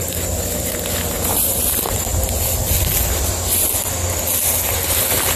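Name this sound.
footsteps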